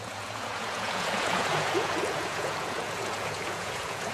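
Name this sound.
water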